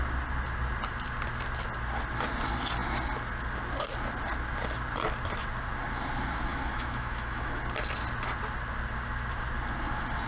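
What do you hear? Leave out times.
Scissors snipping through cardstock, faint and intermittent.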